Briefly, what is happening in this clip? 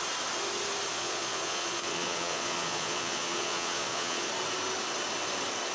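A motor-driven machine running steadily and loudly: a constant rushing noise with a high whine that wavers slightly in pitch, unbroken throughout.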